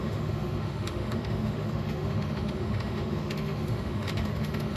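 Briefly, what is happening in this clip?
A steady machine hum.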